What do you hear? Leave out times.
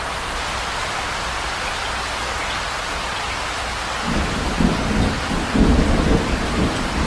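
Steady rain hissing.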